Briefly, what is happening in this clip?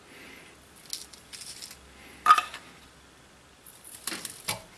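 A metal spoon scooping and pouring damp potting soil into a clay pot: soft rustle of falling soil with a few sharp metal clinks.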